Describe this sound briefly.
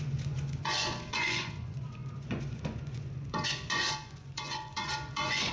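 Metal spatula clanking and scraping against a pan of fried rice: a series of sharp clanks, some with a brief metallic ring, as the nasi goreng is scooped out to serve.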